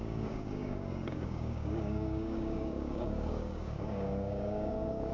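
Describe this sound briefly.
A motorcycle engine heard from the rider's own bike, running at road speed over a steady rush of wind. The engine note rises and falls again and again as the rider accelerates, shifts gears and rolls off through traffic.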